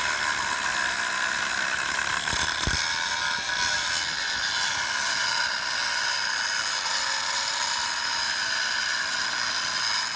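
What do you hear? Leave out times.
Angle grinder with a cutting disc cutting through a rusty steel H-beam: a loud, steady high whine and grinding hiss, its pitch wavering a little as the disc bites into the steel.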